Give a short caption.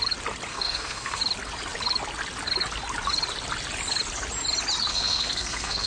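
Water running and splashing steadily, as from a small decorative fountain waterfall.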